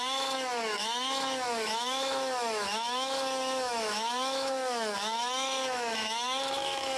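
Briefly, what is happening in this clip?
Engine of a crashed go-kart left running at high revs, a steady high note.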